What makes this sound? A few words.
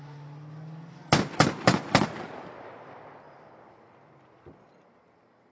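helicopter, autocannon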